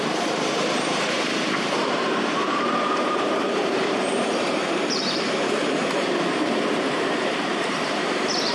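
Steady outdoor background hiss with no clear single source. Two faint, short high chirps come about five seconds in and again near the end.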